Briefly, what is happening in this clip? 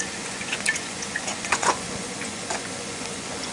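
A metal spoon pressing and scraping soaked tamarind pulp through a stainless steel mesh strainer, with tamarind juice dripping into a glass bowl below. The sound is a quiet run of scattered small clicks and drips.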